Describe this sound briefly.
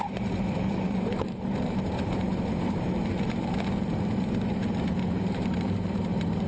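Cessna 210 Turbo's turbocharged six-cylinder engine and propeller droning steadily, heard inside the cabin.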